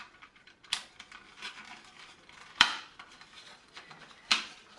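Plastic clicks and knocks from handling a Dyson stick-vacuum wall mount while the charging cable's plug is pushed into it. There are three sharp clicks, at about one second, three seconds (the loudest) and four and a half seconds, with small rustling handling noises between them.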